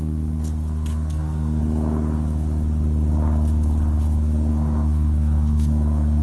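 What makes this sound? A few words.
engine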